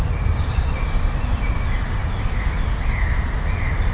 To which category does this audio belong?
Soundscapes > Nature